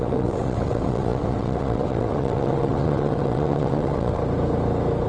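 Engine of the Ogoya Railway KiHa 1 railcar running steadily as the narrow-gauge train rolls slowly into its stop, heard from inside the wooden car.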